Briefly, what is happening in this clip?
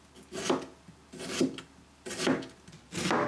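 Chef's knife slicing through a peeled onion onto a cutting board.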